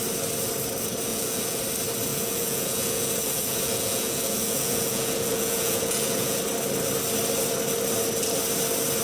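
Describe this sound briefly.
PS 150 fume extractor's 1.5 HP blower running steadily, drawing air through its fume arm, a constant drone with a steady mid-pitched whine. Over it, the hiss and crackle of CO2 MIG welding.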